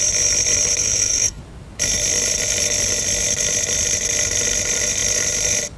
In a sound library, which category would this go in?
Sound effects > Human sounds and actions